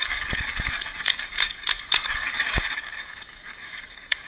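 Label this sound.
paintball gun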